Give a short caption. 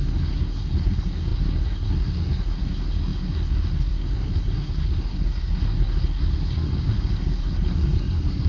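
Car engine running with a steady, even low rumble, the sound almost all in the deep bass, with no change in pitch or level.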